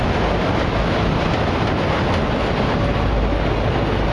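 A long, slow freight train of autorack cars rolling past, its wheels on the rails making a steady rumble.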